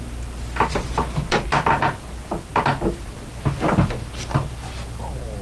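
A run of sharp metal clicks and knocks, loudest about one and a half to three seconds in, as the parts of a Corbin bench swaging press and its die are handled.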